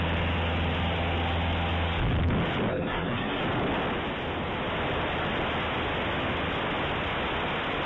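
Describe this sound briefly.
Cabin noise of a Cessna 152 in cruise: the four-cylinder Lycoming engine's steady drone mixed with loud rushing air over the airframe.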